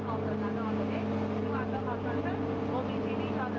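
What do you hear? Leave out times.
DUKW amphibious vehicle's engine running steadily while the vehicle is afloat, a constant drone with a steady low hum and a higher whining tone held unchanged throughout.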